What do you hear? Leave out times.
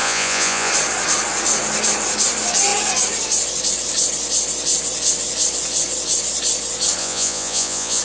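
A wipe rubbing back and forth across the copper base of a CPU cooler, scrubbing old thermal compound out of its grooves.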